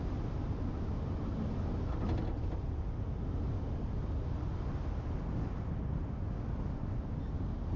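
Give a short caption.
Steady low road and engine rumble of a car driving at moderate speed, heard from inside the cabin.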